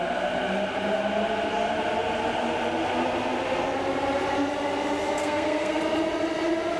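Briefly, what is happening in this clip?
Electric train motor whine: several tones that climb slowly and steadily in pitch as the train picks up speed.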